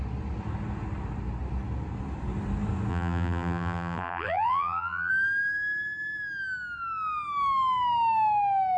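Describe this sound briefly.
Passing cars hiss on a wet road.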